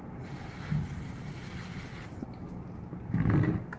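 Breath blown through a drinking straw onto wet resin to push it into cells: a long airy hiss of blowing lasting nearly two seconds, then a louder, deeper puff of breath near the end.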